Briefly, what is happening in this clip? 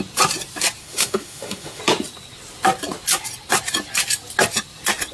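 Loose soil being rammed down around the base of an upright wooden pole with a stick.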